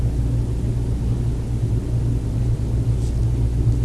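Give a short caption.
Steady low hum.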